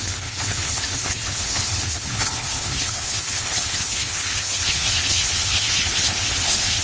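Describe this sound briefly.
Diced turkey sausage, red onion and green bell pepper sizzling in a cast iron skillet, stirred now and then with a silicone spatula.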